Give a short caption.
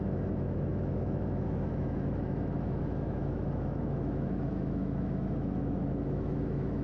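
Riding lawn mower engine running steadily under load while cutting grass.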